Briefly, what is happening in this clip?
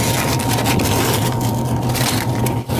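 Hand work on a masking-tape stencil.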